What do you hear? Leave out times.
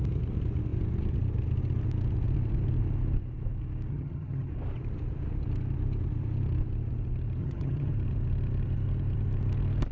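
Honda Shadow Aero 1100 V-twin motorcycle engine running while riding on the street, heard from a helmet-mounted camera, with a steady low drone under rushing noise.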